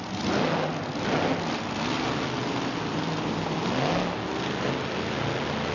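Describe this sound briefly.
Monster truck engine revving hard again and again, its pitch climbing and falling with each burst of throttle.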